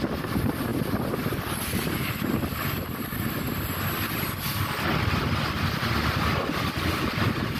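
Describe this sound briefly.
City bus running along the road, heard from inside: steady engine and tyre noise on wet pavement.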